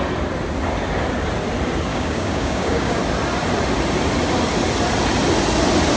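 A Bombardier R62A subway train approaching along the track into an underground station, its running noise growing steadily louder as it nears.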